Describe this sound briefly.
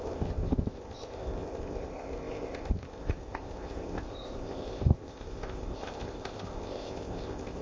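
Wind rushing over the microphone of a moving bicycle, in gusts, with tyre noise on the paved path and scattered light knocks and rattles from the bike.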